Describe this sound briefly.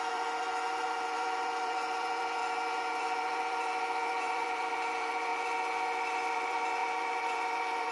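Model diesel locomotive running, a steady buzzing drone made of several fixed tones with no low bass.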